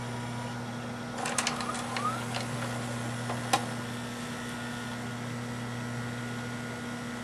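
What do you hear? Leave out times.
VCR transport of a Samsung DVD-V9800 DVD/VCR combo.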